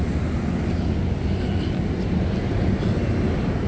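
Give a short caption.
City road traffic: a steady rumble of buses and cars running along a busy street.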